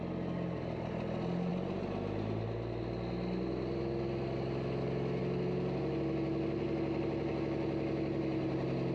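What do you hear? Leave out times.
Truck engine running.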